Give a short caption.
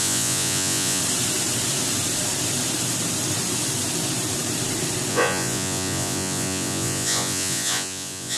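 Washed rice tipped into a hot, oiled metal wok, setting off a steady loud sizzle.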